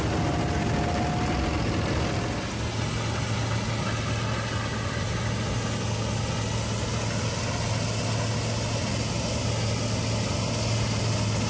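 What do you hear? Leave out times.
New Holland CX8.90 combine harvester and a New Holland tractor running while the combine cuts and threshes rapeseed: a steady, heavy engine drone under broad machine noise.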